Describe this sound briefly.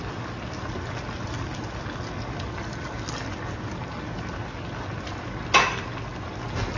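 Diced meat sizzling in a hot skillet as it is stirred with a wooden spatula, with sharp knocks of the spatula against the pan.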